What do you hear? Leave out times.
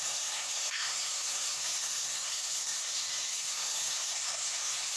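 Onion, tomato and spice masala sizzling steadily in hot oil in a wok while a spatula stirs it.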